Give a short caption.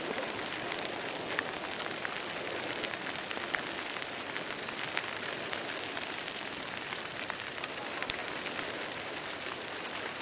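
Dry grass and brush burning in a wildfire burnout: a steady hiss of flames with many sharp crackles and pops scattered through it.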